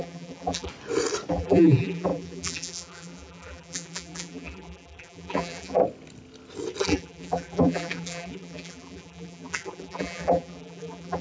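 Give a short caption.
Close-up eating sounds of snow crab: wet chewing and lip-smacking of the meat, with scattered short cracks and clicks from crab shells handled by hand.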